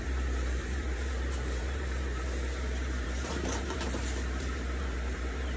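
Steady low background hum, with a brief faint rustle about three and a half seconds in.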